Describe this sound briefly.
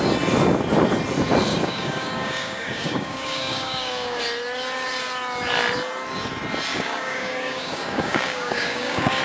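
Electric motor and propeller of a 59-inch radio-controlled model biplane in flight.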